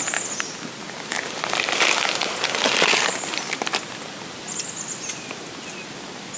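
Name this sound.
ambience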